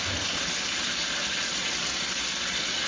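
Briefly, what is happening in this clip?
Sautéed steak topped with blue cheese and green onions sizzling steadily in a frying pan on the stove.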